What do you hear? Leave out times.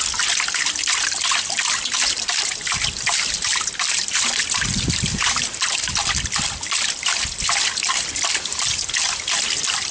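A hand splashing and scooping through shallow muddy water in a small hole.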